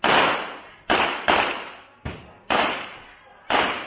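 Handgun shots fired one at a time during an IPSC stage, about six at uneven spacing, each followed by a long echo under the range's roof.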